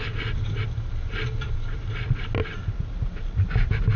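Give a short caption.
A vehicle's engine drones low while it creeps along a narrow sandy trail, heard from outside the body.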